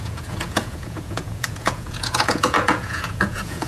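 Fingers working open a cardboard advent calendar door and reaching in for the wrapped sweet inside: a run of small, sharp clicks and crackles, densest and loudest a little past halfway.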